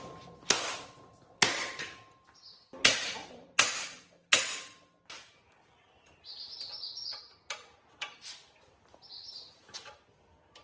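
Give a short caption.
A series of sharp knocks and taps.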